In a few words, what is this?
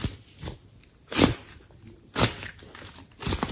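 slime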